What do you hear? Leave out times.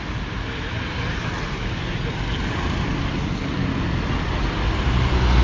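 Road traffic on a city boulevard: a steady rush of passing vehicles that grows louder.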